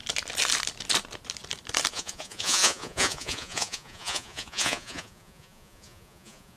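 Trading card pack wrapper crinkling and tearing as it is pulled open by hand, a dense crackle for about five seconds. It then goes quiet apart from a few faint clicks as the cards are handled.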